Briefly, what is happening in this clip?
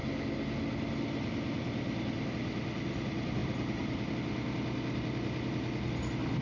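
Mercedes-Benz Citaro city bus's diesel engine idling steadily, with a steady high whine alongside it.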